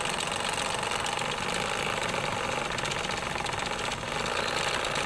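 Small brushed DC motor running off a battery, spinning a homemade drive shaft of pen tubes with universal joints and turning toy wheels: a steady high whir with a fine rapid ticking. It cuts off at the very end.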